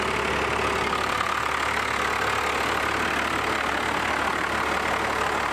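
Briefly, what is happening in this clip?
Cummins turbo-diesel with compound turbos and a new HX35 turbocharger, idling steadily just after start-up.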